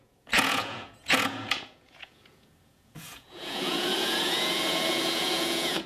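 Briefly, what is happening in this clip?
A power drill runs in several bursts, driving a countersink bit into plywood, with its pitch rising as it speeds up.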